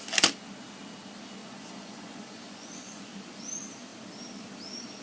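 Small flush-cutter pliers being picked up off a table: a sharp clack about half a second in, followed by a few faint, short, high-pitched chirps.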